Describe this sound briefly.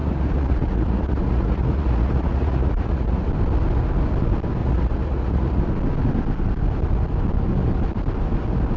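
Motorcycle on the move: steady engine and road noise with wind rushing over the microphone.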